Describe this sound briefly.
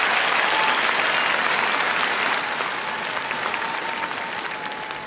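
Arena crowd applauding, dense clapping that gradually dies away.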